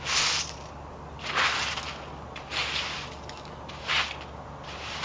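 Angle broom's bristles sweeping across concrete: five swishes, about one every second and a quarter.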